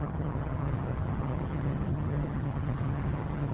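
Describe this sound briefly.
Steady road and engine noise of a car driving in city traffic, with a few faint, brief high tones now and then.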